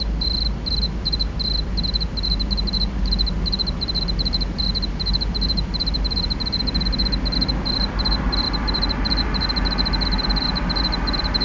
Olomouc, Czech Republic - Railway station crickets
At the crossing in front of the railway station, waiting for the connection
5 September 2012, 23:56